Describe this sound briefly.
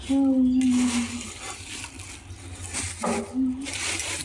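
Rustling as a woven shopping bag holding meat is handled and opened.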